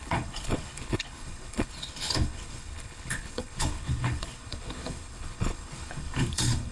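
Metal parts clicking and knocking as an ATV's drive shaft and swing arm are wiggled into place by hand, a string of irregular light ticks with one sharper knock near the end.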